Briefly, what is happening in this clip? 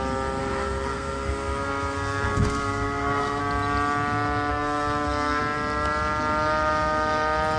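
VVRC 20cc gasoline twin-cylinder engine and propeller of a Robin Hood 80 RC model airplane in flight, running at a steady throttle.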